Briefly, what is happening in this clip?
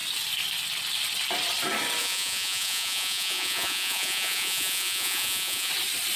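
Potato and pointed gourd pieces sizzling steadily in hot oil in a metal wok, with a few sharp clicks of a metal spatula against the pan as they are stirred.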